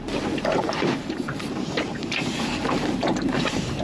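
Irregular knocks, clicks and rattles of gear and a landed fish against the hull of a small aluminum jon boat, over a steady wash of water and wind.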